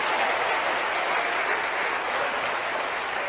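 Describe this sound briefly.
Audience applauding.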